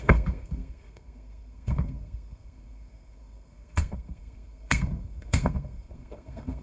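Handling noise on a phone held at arm's length: about six short, sharp taps and clicks at irregular intervals, in a quiet room.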